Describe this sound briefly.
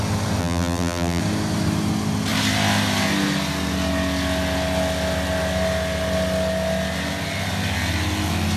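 Tow-behind wood chipper's engine running at idle.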